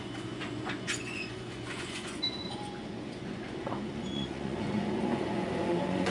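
Steady running rumble heard inside a Toyohashi Railway 3500-series tram in motion, with scattered sharp clicks and knocks from the wheels and car body; it grows a little louder in the second half.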